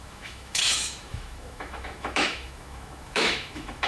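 Several sharp metallic clicks and clinks of hand tools and small parts being handled while working on a motorcycle, four of them clear and the loudest a little past three seconds in.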